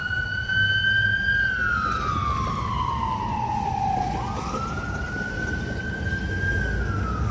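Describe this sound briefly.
Ambulance siren in wail mode.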